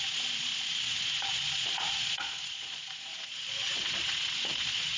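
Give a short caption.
Chopped okra sizzling as it fries in a non-stick pan, with a wooden spatula scraping and clicking against the pan as it is stirred.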